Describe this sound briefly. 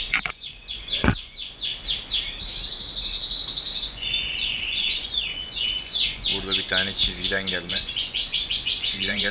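Caged European goldfinches singing and twittering, with quick chirps and trills throughout.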